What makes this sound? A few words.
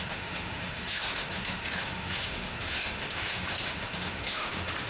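foil wrapper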